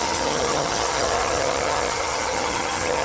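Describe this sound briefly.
Electric jigsaw running and cutting through a wooden board, its blade sawing out the waste between two drilled holes to form a mortise.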